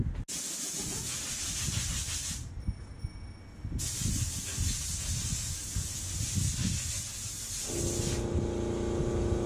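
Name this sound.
air blower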